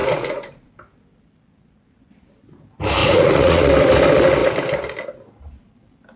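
Domestic sewing machine stitching in two runs while edge-stitching a folded rib binding strip. The first run stops just under a second in, and a second run of about two seconds starts about three seconds in and slows to a stop. A small click falls between the runs.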